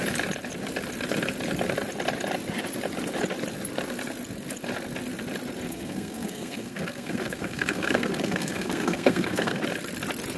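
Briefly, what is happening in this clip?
A mountain bike descending a rough dirt singletrack at speed: wind noise on the rider's camera microphone mixed with tyre rumble and the rattle of the bike, with occasional sharp knocks from bumps in the trail.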